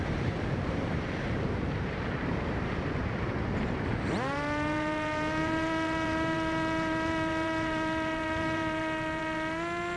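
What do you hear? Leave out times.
Wind rushing over the onboard camera's microphone on a small electric RC plane.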